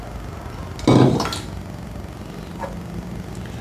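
A stainless steel bowl clanks once against the stove or pan about a second in, with a short metallic ring. A fainter knock follows near three seconds.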